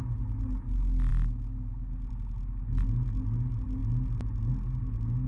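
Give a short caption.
Rally car engine idling with an uneven, pulsing beat, heard from inside the stripped cabin.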